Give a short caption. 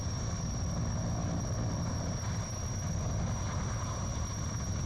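Erickson S-64 Air-Crane (Skycrane) helicopter hovering low, its rotors and twin turbines running steadily with a constant high whine over the rotor noise, while it refills with fire retardant through its snorkel.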